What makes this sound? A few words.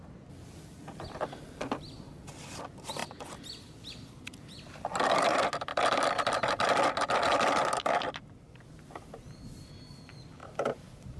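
toy car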